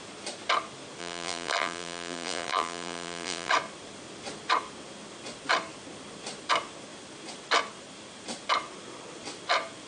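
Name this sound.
clock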